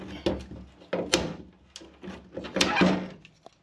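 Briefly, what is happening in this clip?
Hand work on a molded plastic bathroom wall and its old hardware: irregular scraping and rubbing with many sharp clicks and knocks as fittings are pried loose and screws are turned out with a flat-blade screwdriver.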